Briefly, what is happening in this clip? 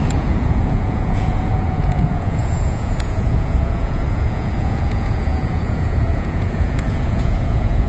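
City street traffic ambience.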